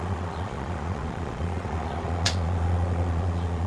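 A 5 kVA transformer hums steadily while it drives heavy alternating current through four Duracell D cells in series; the hum grows a little louder after one sharp click about two and a half seconds in.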